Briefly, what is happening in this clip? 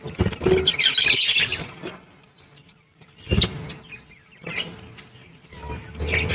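Budgerigars chirping and chattering in short, high bursts with pauses between them.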